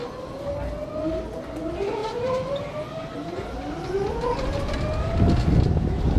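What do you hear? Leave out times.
Electric go-kart motors whining as the karts pull away, several rising whines overlapping.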